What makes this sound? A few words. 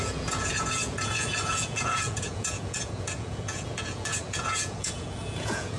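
utensils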